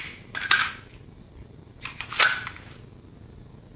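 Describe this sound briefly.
Handgun shots, about a dozen sharp reports fired singly and in quick pairs or threes at uneven intervals, each with a brief ringing tail.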